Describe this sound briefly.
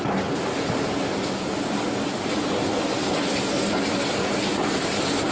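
Steam train rolling slowly, heard from a carriage window, its wheels clicking irregularly over rail joints.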